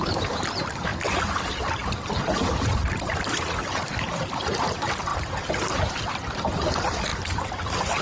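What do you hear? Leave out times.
Kayak being paddled through choppy water: irregular splashes and slaps of water against the plastic hull over a steady wash, with a low wind rumble on the microphone.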